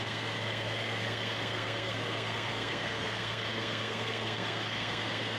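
Steady machine noise: an even hiss over a constant low hum, with no change in pitch or rhythm.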